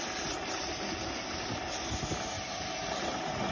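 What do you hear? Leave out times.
Wood lathe running steadily, spinning a small turned wooden knob in its chuck; a continuous motor hum with a steady whir.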